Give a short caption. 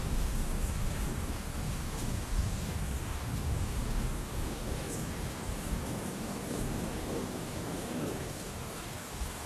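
Background rain falling steadily, with low rumbles of thunder, gradually fading out.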